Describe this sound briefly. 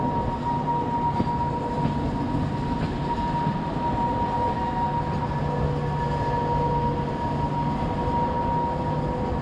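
Moving express train.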